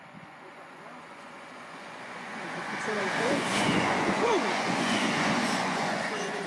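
A class 150 Sprinter diesel multiple unit coupled to a class 156 passing through the station. The noise of the approaching train builds steadily, is loudest about three and a half to five and a half seconds in as it goes by, then begins to fade.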